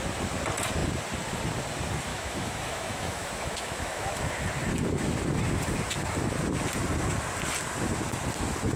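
Wind buffeting the microphone in uneven gusts, strongest about halfway through and near the end, with a few faint clicks.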